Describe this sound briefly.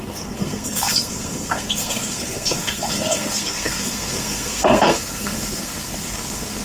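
Cooking pot and metal utensils clattering: scattered light clinks and knocks.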